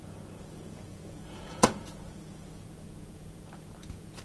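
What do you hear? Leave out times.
A few light, sharp taps.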